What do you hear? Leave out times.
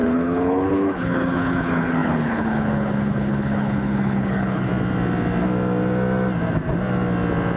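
Yamaha R1 superbike's inline-four engine at race pace, heard on board.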